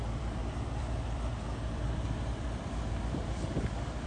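Diesel engine of a mini excavator running steadily, a low even rumble.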